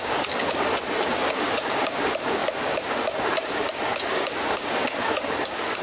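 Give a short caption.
Mountain clam shells clattering against each other and the inside of a stainless steel pot as a wooden stick stirs and pounds them: a steady stream of rapid, irregular clicks and knocks.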